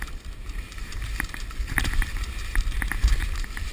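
Skis sliding over wet snow, heard from a camera worn by a moving skier, with a low wind rumble on the microphone and scattered sharp clicks.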